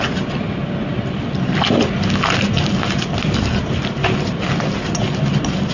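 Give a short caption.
Hands working a crumbly flour-and-oil dough in a glass bowl, with scattered sharp taps of fingers and the small glass against the bowl, over a low steady hum.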